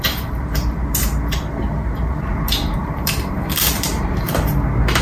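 Mouth sounds of eating snow crab: smacking and sucking the meat out of a crab leg shell, heard as a string of short, sharp clicks, the sharpest about two-thirds of the way through.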